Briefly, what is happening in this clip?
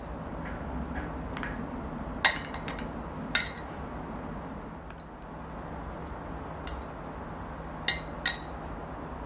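Chopsticks and tongs clicking and tapping against lunch-box trays and food containers as food is portioned in.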